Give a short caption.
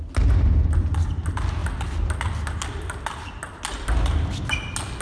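Table tennis rally: the ball clicks sharply off bats and table in quick succession.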